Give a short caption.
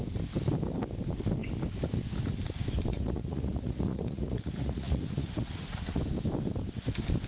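Wind buffeting the microphone: a loud, steady, gusty rumble with rapid low flutter.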